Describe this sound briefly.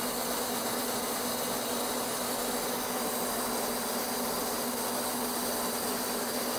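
Monarch engine lathe turning a 1045 steel shaft while its insert takes a light 20-thousandths skim cut.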